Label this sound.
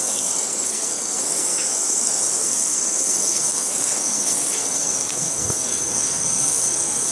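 insects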